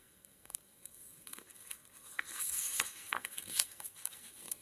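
A page of a hardback picture book being turned by hand: paper rustling and crinkling with a few small taps, starting about a second in and dying away near the end.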